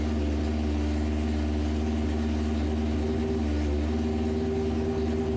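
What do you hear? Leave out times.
Cold motorcycle engine in a modified garden pulling tractor running steadily after a choked start.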